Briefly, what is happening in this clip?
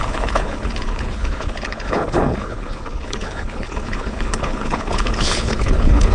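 Mountain bike descending a dirt trail at speed: tyres rolling over dirt and the chain and frame rattling over bumps, with short knocks from the rough ground. Wind rumbles on the microphone in swells.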